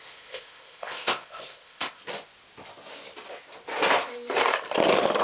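Handling noise: a few light knocks, then loud close rustling and scraping about three and a half seconds in, as a cardboard box is moved right up against the microphone.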